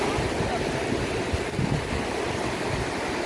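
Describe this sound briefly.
Surf washing onto a sandy beach, with wind on the microphone.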